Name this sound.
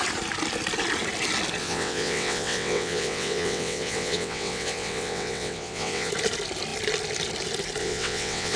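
pouring milk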